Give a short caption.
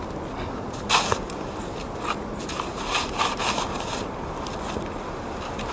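Snow shovel digging into hard snow around a bicycle stuck in a drift: irregular crunching and scraping strokes with short pauses between them.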